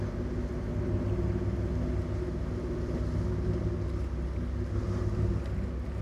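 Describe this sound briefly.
Sportfishing boat's inboard engines droning steadily as it runs through choppy inlet water, with waves and wind noise on the microphone.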